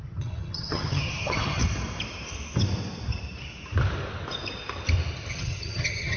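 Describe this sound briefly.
Badminton doubles rally.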